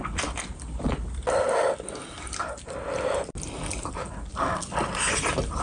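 Close-miked wet eating sounds: a whole roast chicken being pulled apart by hand, with sticky smacking, crackling and chewing.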